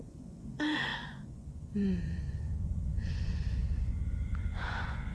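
A woman's breathy gasp about a second in, then a sigh with a falling voiced tone and slow drawn breaths, over a steady low rumbling drone that starts about two seconds in.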